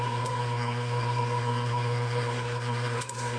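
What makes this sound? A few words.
lathe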